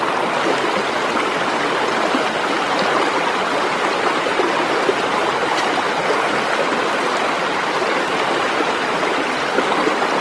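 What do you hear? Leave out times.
Shallow rocky stream running fast over stones.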